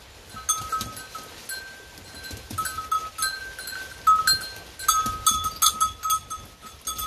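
Small bells worn by walking goats clinking and ringing irregularly at two slightly different pitches, growing busier and louder about four and a half seconds in as more goats pass.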